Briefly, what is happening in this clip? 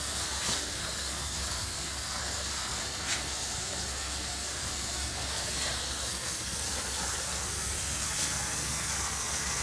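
Concrete pump running, its engine a steady drone.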